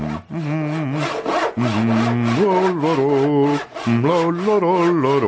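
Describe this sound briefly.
Handsaw cutting through a wooden plank in repeated back-and-forth strokes. Each stroke carries a wavering, pitched ring.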